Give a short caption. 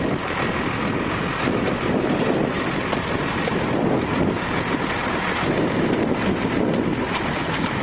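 Water gushing out of a fish-stocking truck's tank through the chute and splashing into the lake, a steady rushing noise, with wind buffeting the microphone.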